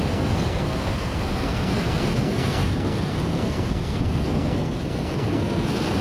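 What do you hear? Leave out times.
Strong wind buffeting the microphone over the steady rush of breaking surf.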